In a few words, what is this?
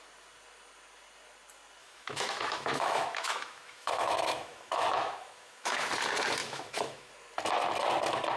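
water tap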